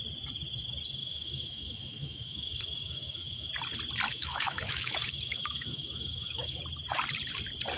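Water splashing and dribbling in two bouts, about three and a half seconds in and again near the end, as a caught fish and the hook line are handled at the water's edge. Under it, a steady high insect trill.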